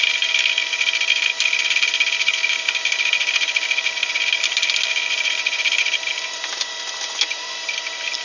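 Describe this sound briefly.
Small metal clicks and taps of a hex key and hands working the cap screws of a 5C collet chuck mounted on a bench lathe, over a steady hum with a few fixed tones.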